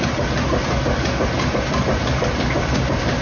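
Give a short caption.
Kenmore Ultra Fabric Care top-load washing machine running steadily: a low motor hum under an even wash of noise, with frequent light clicks.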